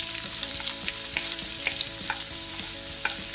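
Chopped onions sizzling and crackling as they go into hot oil in a wok with tempered whole spices and dried red chilies, stirred with a wooden spatula. There is a steady hiss with frequent sharp pops throughout.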